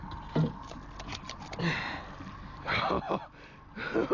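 Boat motor running at trolling speed, with scattered knocks and scuffs of a freshly landed grouper being handled on deck, and brief bits of a man's voice about three seconds in and near the end.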